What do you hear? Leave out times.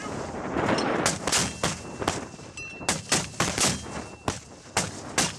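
M252 81mm mortar firing.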